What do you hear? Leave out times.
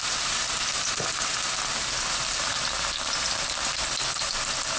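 Sliced garlic and scallion sizzling in oil in a nonstick wok.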